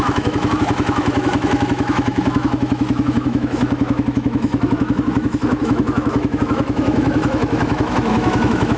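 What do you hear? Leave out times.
Polaris Predator 500 ATV's single-cylinder four-stroke engine idling steadily.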